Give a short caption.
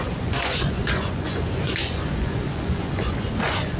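Pink plush slippers with rubber-dotted soles stepping and scuffing on a tiled floor: about a dozen short, faint scuffs at uneven intervals.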